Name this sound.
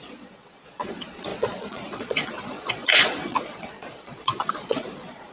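computer keyboard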